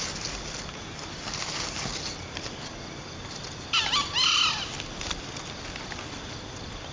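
A junglefowl gives one short call, under a second long, about three and a half seconds in. Faint crackles at the start and a steady high insect hum sit underneath.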